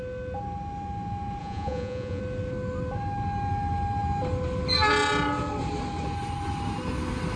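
Level-crossing warning alarm alternating between two tones, switching about every second and a quarter, over the low rumble of an approaching train. About four and a half seconds in, the locomotive's horn sounds once, briefly, and is the loudest thing.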